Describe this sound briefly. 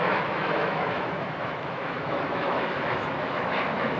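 Boeing 737-800's CFM56-7B turbofan engines at takeoff thrust as the airliner lifts off and climbs away, a loud, rumbling jet noise.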